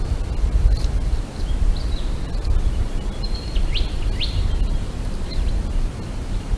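Diamond firetails giving a few faint, short, high calls, with a cluster of quick rising and falling chirps about four seconds in, over a steady low rumble of background noise.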